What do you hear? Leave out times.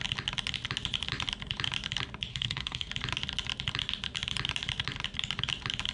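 Continuous typing on a Cannonkeys Brutal60 mechanical keyboard with lubed TKC Kiwi tactile switches, an FR4 plate, polyfill dampening and GMK keycaps.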